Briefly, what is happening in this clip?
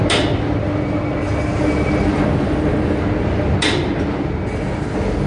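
Semi-automatic masking tape slicer running steadily, its 1 hp single-phase motor spinning the tape log on the lathe-type chuck.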